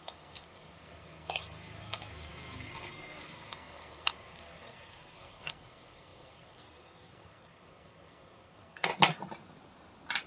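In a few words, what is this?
steel bowl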